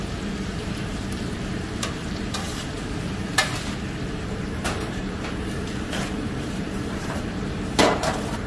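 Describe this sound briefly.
Metal scoop scraping and tapping in an aluminium foil tray of rice, with scattered sharp clicks and short scrapes of foil and metal, over a steady low ventilation fan hum.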